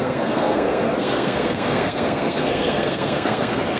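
Table-tennis balls clicking irregularly off tables and bats, from the rally and the other tables around, over a steady hubbub of voices and movement in a large sports hall.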